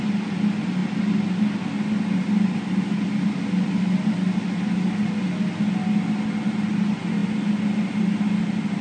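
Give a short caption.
Steady low cabin drone of a Boeing 777-300ER on the ground, heard from a window seat beside the wing: its GE90 engines are idling and the cabin air system is running.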